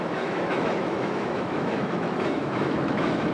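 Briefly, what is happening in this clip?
Freight train passing slowly.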